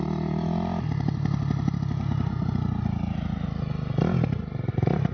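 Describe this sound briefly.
KTM 250 SX-F dirt bike's single-cylinder four-stroke engine with an Akrapovič exhaust, ridden under load. The engine note steps up in pitch with the throttle and shifts, with short throttle blips later on.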